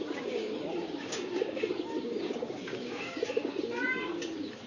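English trumpeter pigeons cooing together, a continuous overlapping low coo from many birds, with a few short higher chirps about three to four seconds in.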